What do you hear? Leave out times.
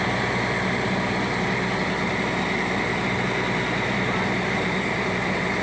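Truck-mounted borewell drilling rig running steadily, its engine and machinery giving a constant drone with a high steady whine.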